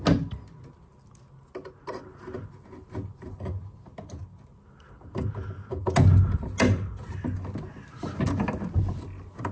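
Hands refitting a metal retaining clip on a pipe connection inside a Vaillant ecoTEC boiler: scattered clicks and light handling noise, two louder knocks about six and six and a half seconds in, and a sharp click near the end.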